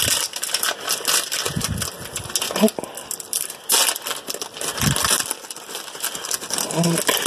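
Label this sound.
foil wrapper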